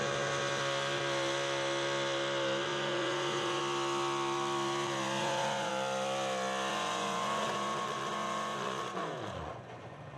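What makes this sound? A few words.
truck engine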